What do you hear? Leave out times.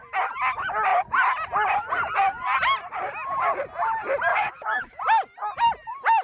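A team of harnessed sled dogs barking, yipping and whining all at once in a dense, unbroken clamour of many overlapping voices. It is the excited din of sled dogs held at a stop and eager to run on.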